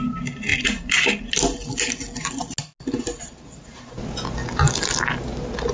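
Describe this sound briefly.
Cap of a plastic strawberry-milk bottle worked open by hand.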